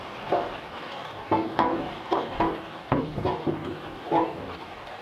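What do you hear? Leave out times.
A hand wrench clinking and scraping against the fittings of the 1934 Ford's original steel gas tank as they are worked loose: a string of irregular metallic taps and knocks, some with a short ring.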